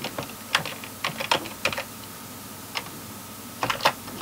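Computer keyboard being typed on: faint, irregular keystrokes in small clusters, with a pause of about a second and a half after the middle and a quick run of keys near the end.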